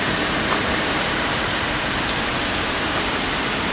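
Steady, even background noise, a constant hiss with no distinct events.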